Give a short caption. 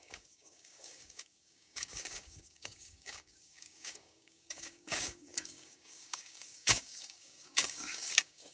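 A long-handled shovel digging and turning over dry, straw-strewn soil: irregular crunching and scraping strikes as the blade bites in and dry stalks and twigs crackle.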